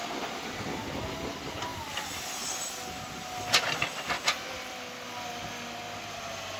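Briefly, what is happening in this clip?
Caterpillar hydraulic excavator's diesel engine running under working load, its pitch rising and dipping as the hydraulics dig and swing. A few sharp knocks stand out.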